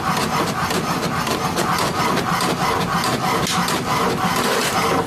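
HP DeskJet 4252e inkjet printer printing a test page: the mechanism runs in a dense stream of quick clicks as the page feeds out. It stops about five seconds in.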